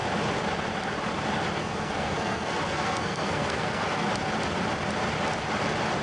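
A ferry's engines hum steadily under the rush of its wake on the water, with wind on the deck.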